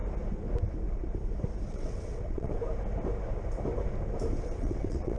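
Passenger train running at speed, heard from inside the carriage: a steady low rumble of wheels on rails.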